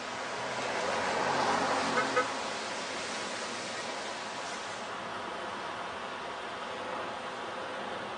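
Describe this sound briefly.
City street traffic.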